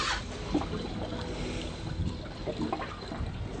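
Seawater lapping and sloshing against the hull of a small boat, a steady low wash with a short louder rush at the start.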